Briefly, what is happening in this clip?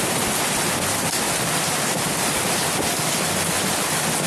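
Steady rain falling on and around an umbrella, with a few louder single drops ticking sharply now and then.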